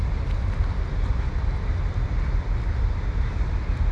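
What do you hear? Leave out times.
Wind blowing across the microphone: a steady low rumble that rises and falls.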